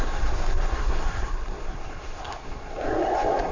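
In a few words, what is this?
electric scooter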